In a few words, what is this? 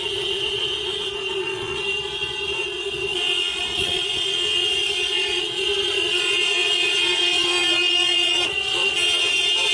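car horn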